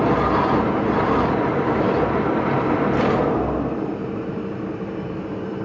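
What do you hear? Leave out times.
Dean Smith & Grace Type 21 lathe cutting a grade 5 titanium bar.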